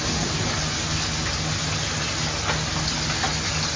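Chicken pieces frying in hot oil: a steady sizzle, with a few faint ticks.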